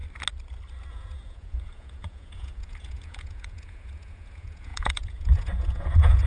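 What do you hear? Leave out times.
Muffled rush of river current heard through an underwater camera.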